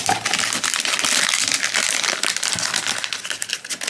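Foil blind-box bag crinkling as hands open it and pull out the figure, dying down near the end.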